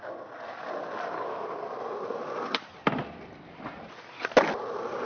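Skateboard wheels rolling on pavement, building up for about three seconds, then a run of sharp wooden clacks as the board is popped and slapped onto a metal handrail for a front board slide.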